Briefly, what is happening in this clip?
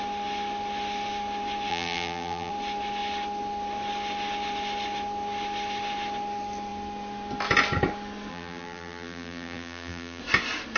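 Hot air rework station blowing steadily with a constant hum while shrinking heat-shrink tubing.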